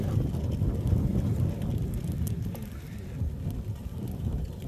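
Wind buffeting the microphone in a low, uneven rumble, with scattered small clicks and crackles over it.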